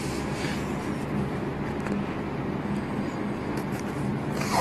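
Steady low hum, with faint soft rustles about half a second in and again near the end as metallic embroidery thread is drawn through chain stitches on felt.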